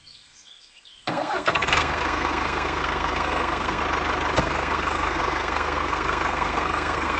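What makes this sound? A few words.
toy motor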